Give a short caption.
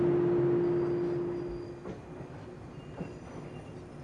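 A loud, steady humming tone from the standing JR 183-series electric train's equipment.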